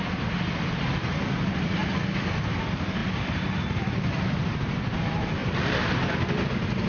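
Steady street traffic rumble from motorcycles, tricycles and other vehicles, with people talking, swelling briefly about five and a half seconds in.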